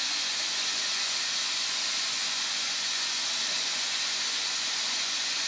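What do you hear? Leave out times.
Natural gas escaping under pressure from a buried gas pipe ruptured by an excavator: a loud, steady hiss that does not change.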